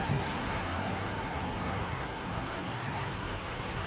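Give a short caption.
Street traffic.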